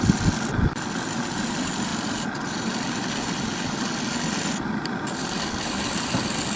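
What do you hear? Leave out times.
Wood lathe running while a hand-held gouge cuts a spinning laminated red-and-yellow wood cylinder, a steady shaving hiss over the motor, broken several times by short pauses as the tool eases off the wood.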